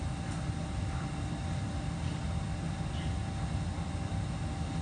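Steady low droning hum of kitchen ventilation and machinery running without a break, with a faint steady whine above it.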